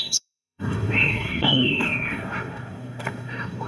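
Outdoor ambience with high chirping bird calls over a low steady hum, and a single sharp crack about one and a half seconds in. A brief high sound at the very start cuts off abruptly into a moment of silence.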